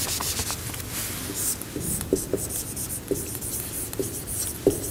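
Marker pen writing on a whiteboard: faint, short squeaks and taps of the felt tip, about half a dozen, over quiet room tone.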